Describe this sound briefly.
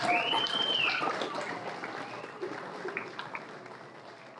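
Audience applauding, with a few cheering voices calling out.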